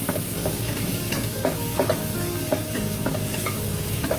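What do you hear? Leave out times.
Minced ginger and garlic sizzling in hot oil in a stainless steel wok, with a metal spoon scraping and clicking against the pan as they are stirred. The aromatics are being sautéed toward light brown.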